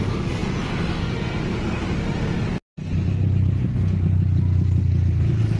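Road traffic: a tour bus driving past among motorcycle and car engines. The sound cuts out for a moment about three seconds in, then a deep steady engine drone of an approaching bus and scooters takes over.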